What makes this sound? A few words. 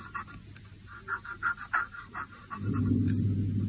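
paint marker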